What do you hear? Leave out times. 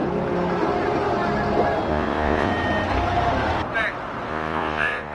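Crowd chatter along a road.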